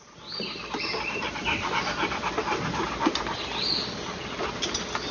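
A dog panting faintly and steadily, fading in just after the start, with short high bird chirps now and then.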